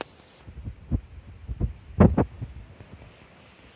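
Irregular low thuds of footsteps on a dirt and gravel track, picked up close by a handheld recorder, with the loudest pair of steps about two seconds in.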